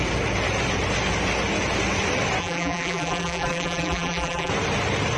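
Steady rushing and sloshing of floodwater pushed aside by a vehicle driving through a flooded street, with a low engine rumble underneath.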